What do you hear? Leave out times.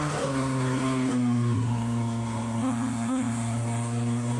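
Ford Pinto 2.1-litre four-cylinder engine on twin Weber carburettors, running on an engine dyno.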